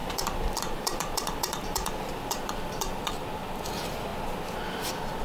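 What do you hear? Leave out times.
Socket ratchet clicking in a quick, irregular run of sharp clicks as it turns a bolt on the small engine's air cleaner housing.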